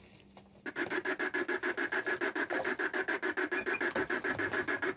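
Spirit box (PSB) sweeping through radio frequencies: choppy static that pulses about eight times a second, starting about a second in.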